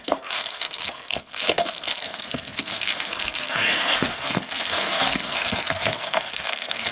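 Clear plastic wrapping crinkling and crackling without a break as a car amplifier wrapped in it is handled in its cardboard box.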